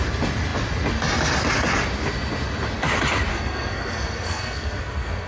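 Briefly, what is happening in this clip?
Freight train cars (tank cars and covered hoppers) rolling past, steel wheels running on the rails.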